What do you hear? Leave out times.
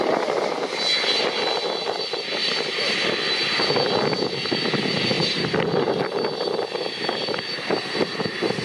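Boeing 737-800's CFM56-7B turbofan engines on approach and landing.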